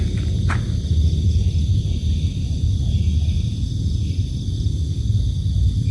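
Steady, high-pitched chorus of night insects such as crickets, over a low rumble, with a single short tap about half a second in.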